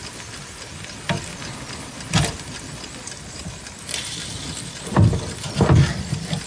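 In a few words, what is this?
cutlery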